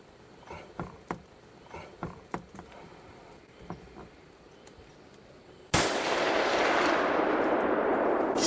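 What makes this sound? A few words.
rifle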